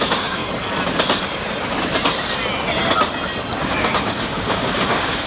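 Triple Crown RoadRailer freight train rolling past: a steady rumble of steel wheels on rail, with irregular sharp clacks as the wheels cross rail joints.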